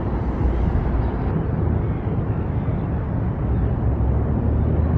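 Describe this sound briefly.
Steady outdoor background noise dominated by a low rumble.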